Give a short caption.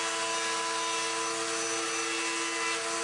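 A few knocks and handling sounds of wood on the table.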